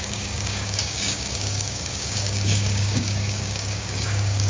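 Food frying in a pan, a steady sizzle with small crackles, over a steady low hum.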